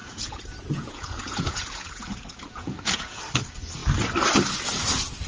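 Knocks and scraping of a heavy shark being dragged with a gaff over the side of an open fishing boat, with water splashing. The knocking gets louder and busier about four seconds in.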